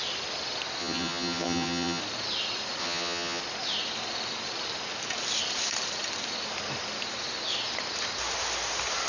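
Insects trilling steadily in one continuous high-pitched drone, a little quieter from about eight seconds in.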